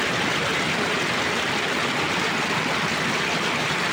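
Running water rushing steadily, an even hiss without breaks.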